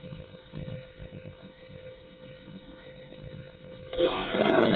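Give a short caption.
RC model aircraft's motor and propeller heard through its onboard camera: a faint steady hum.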